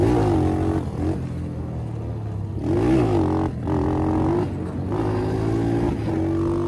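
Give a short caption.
Syx Moto 125cc pit bike's single-cylinder four-stroke engine under the rider, revving up and down through the gears, its pitch climbing and dropping repeatedly.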